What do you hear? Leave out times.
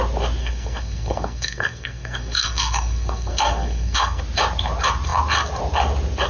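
A person chewing and crunching crispy chocolate desserts close to the microphone: a dense run of small crackles and crunches.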